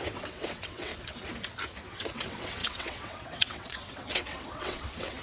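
A person chewing food close to the microphone, with wet lip smacks and a run of sharp mouth clicks.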